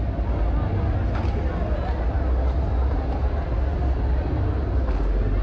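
Crowd of people talking and milling about in a busy street, a steady chatter with no single voice standing out, over a loud, constant deep rumble.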